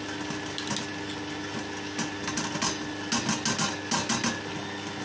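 Stand mixer motor running with a steady hum, while a metal spoon scrapes and taps against the mixer's clear plastic pouring chute, knocking in a spoonful of yogurt: a cluster of quick clicks and knocks about two and a half to four seconds in.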